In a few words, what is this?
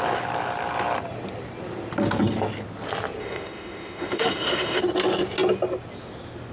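cordless drill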